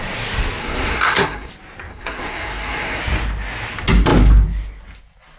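A room door and someone moving about: a few knocks and rustles, then a heavy thump about four seconds in.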